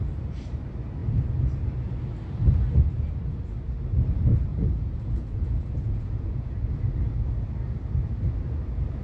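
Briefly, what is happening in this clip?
Siemens Combino low-floor tram running, heard from inside the passenger cabin: a steady low rumble of wheels and running gear on the rails.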